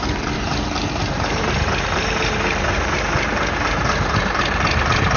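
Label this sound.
construction machine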